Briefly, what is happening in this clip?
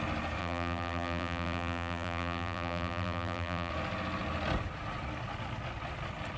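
Mercury 200 two-stroke V6 outboard running steadily at idle.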